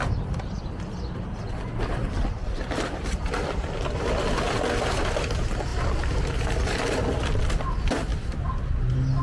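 Plastic bags rustling and a few sharp knocks and clicks as a small charcoal grill and a bag of charcoal briquettes are handled, over a constant low outdoor rumble. Near the end a low steady hum comes in.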